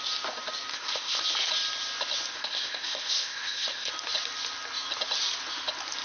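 A newborn standard poodle puppy suckling at its mother's teat: irregular, quick wet clicks and smacks, several a second.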